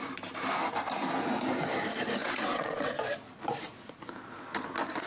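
Cardboard box being opened by hand: rubbing and scraping of the box lid and flaps for about three seconds, then a few light taps and clicks near the end as the packed contents are handled.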